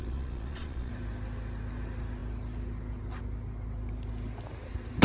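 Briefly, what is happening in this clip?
A steady low mechanical hum with a steady tone in it, the sound of a vehicle.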